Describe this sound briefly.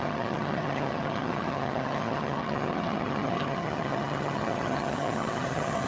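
Steady outdoor background noise, an even rush with a faint hum under it, unchanging throughout.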